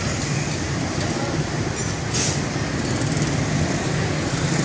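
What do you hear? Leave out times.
Busy intersection traffic: motorbike and car engines passing in a steady stream, with brief high horn beeps now and then and voices in the background.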